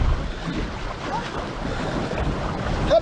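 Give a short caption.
Water rushing and splashing around a two-person racing canoe under way, with wind buffeting the microphone as a low rumble.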